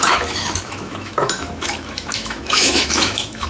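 Eating at the table: chopsticks clicking against plates and bowls, with wet chewing and slurping of food in several short noisy bursts.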